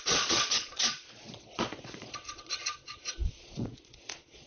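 Ratchet wrench clicking in a quick run of sharp metallic clicks, then a few scattered clicks and clinks, as a bolt is loosened and backed out.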